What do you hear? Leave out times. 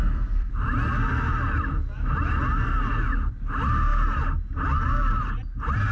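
Motion-control camera robot arm's servo motors whining, the pitch rising and falling with each quick move.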